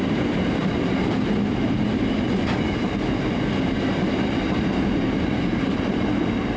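Empty coal train wagons rolling along curved track: a steady rumble with faint steady high tones, one click about two and a half seconds in, and the level easing slightly near the end.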